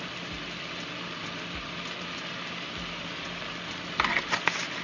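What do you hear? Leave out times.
Ground turkey sizzling in a stainless steel pot on the stove, a steady hiss.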